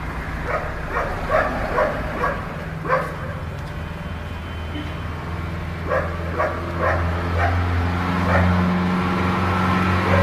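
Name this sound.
traffic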